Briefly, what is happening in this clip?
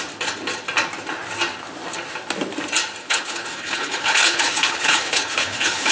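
Coil of thin copper tube being driven into a steel chimney pipe with a wooden stick: repeated irregular knocks, with copper scraping and rattling against the steel.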